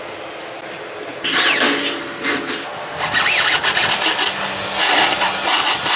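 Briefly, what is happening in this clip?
Electric drill boring through thin-walled steel square tubing.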